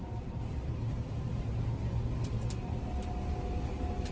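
Old combine harvester running under load while cutting soybeans, heard from its cab: a steady low rumble with a faint steady whine above it and a few light ticks.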